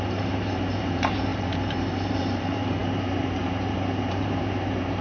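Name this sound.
hum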